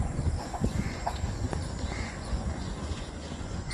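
Bicycle rolling over a rough dirt lane: a low, uneven rumble from the tyres and frame with light irregular knocks and rattles. A few faint short high chirps are also heard.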